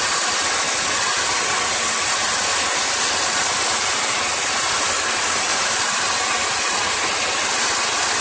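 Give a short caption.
IVAC industrial vacuum system sucking wet gravel and sand up its hose, a loud steady rushing hiss of air and material.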